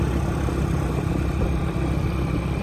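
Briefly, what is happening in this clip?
Small motorcycle engines running at a steady cruising speed, with a constant low rumble of wind and road noise from riding along.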